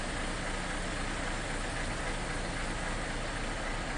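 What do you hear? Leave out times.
Truck's diesel engine idling steadily.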